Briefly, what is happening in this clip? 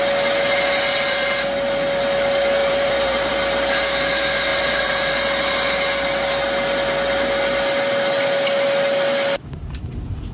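Bandsaw running with a steady, constant whine while cutting a hardwood dowel to length.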